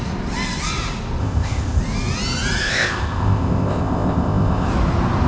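FPV quadcopter's motors whining, the pitch swooping up and down as the throttle is worked, with one long rise about two to three seconds in, over a steady low rumble.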